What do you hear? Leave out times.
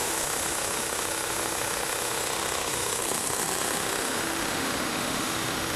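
Two corded electric demolition hammers chiselling into a reinforced concrete slab, running together in a continuous hammering din.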